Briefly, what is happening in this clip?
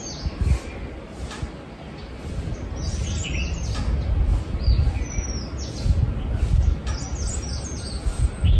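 Small birds chirping and calling outdoors: scattered short chirps and quick sliding notes.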